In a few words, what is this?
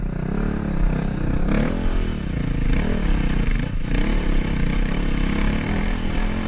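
dirt bike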